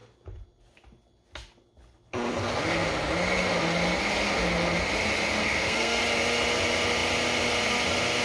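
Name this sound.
blender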